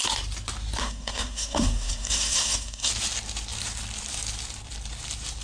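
Thin plastic bag crinkling and rustling as a guitar pedal is unwrapped from it, loudest in the first half-second, with a couple of small knocks. It grows quieter over the last few seconds.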